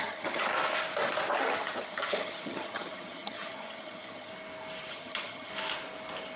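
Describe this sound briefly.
A paper trimmer cutting a sheet of patterned scrapbook paper. There is a sharp click.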